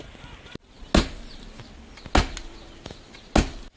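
Steel shovel blade chopping into earth, three sharp strikes about a second apart.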